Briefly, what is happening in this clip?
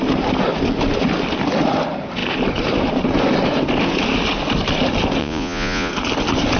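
Mountain bike riding down rocky singletrack: tyres rolling and crunching over stones, with frequent sharp knocks and rattles from the bike as it hits rocks.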